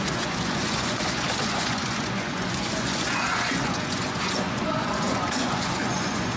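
Aluminium-foil flexible duct crinkling and scraping as it is worked onto the metal outlet of a centrifugal exhaust blower, with small handling knocks; a rustling scrape about three seconds in and a sharp knock a little later, the loudest sound, over a steady background hiss.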